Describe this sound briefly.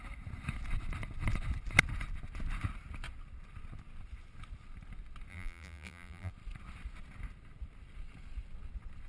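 Mountain bike ridden fast down a dirt and leaf-covered trail with no chain fitted.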